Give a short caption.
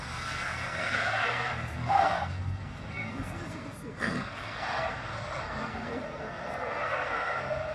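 Mercedes W203 C-Class estate's 2.2 CDI four-cylinder diesel driven sideways while drifting.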